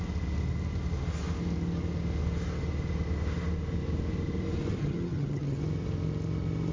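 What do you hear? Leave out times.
Motorcycle engine running at road speed while riding in a group, heard from on the bike, with a steady rush of wind and road noise; the engine note shifts in pitch a couple of times as the speed changes.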